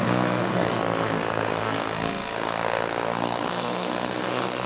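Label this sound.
kart engine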